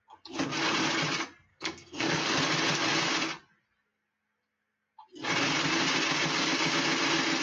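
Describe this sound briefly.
Electric sewing machine stitching a seam through cloth and lining.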